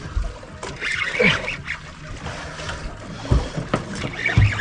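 Sea water sloshing and lapping against the hull of a small boat, with wind on the microphone and a few dull knocks.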